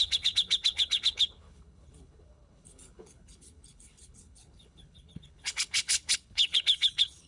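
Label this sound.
bulbul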